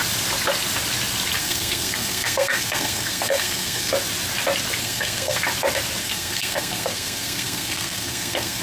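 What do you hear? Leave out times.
Hot oil sizzling steadily, with scattered sharp crackles and pops, as ginger-garlic paste and chicken pieces fry in it.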